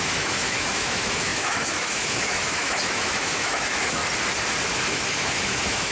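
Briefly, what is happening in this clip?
Wrap-around case packer and its can infeed conveyor running: a steady, loud rush of machine noise that does not let up, with faint clicks scattered through it.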